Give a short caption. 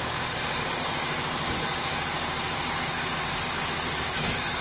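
Fire engine's diesel idling as a steady low hum.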